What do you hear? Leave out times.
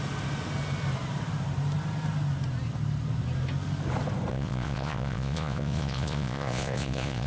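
Toyota Tacoma pickup's engine running steadily at low revs as the truck crawls through a rocky rut off-road.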